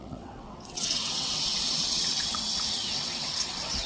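Neyyappam batter poured from a ladle into hot ghee in a deep wok: a sudden sizzle starts about a second in and settles into a steady frying hiss as the batter cooks.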